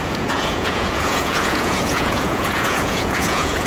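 Steady rushing noise of sea and wind on an open beach, a little louder in the middle.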